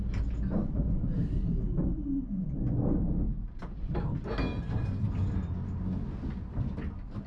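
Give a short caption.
Siemens Combino C1 tram braking to a stop: the electric traction drive's whine falls steadily in pitch and dies away, over a low running rumble.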